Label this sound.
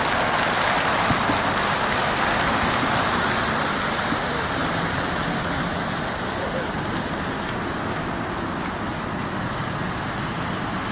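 fountain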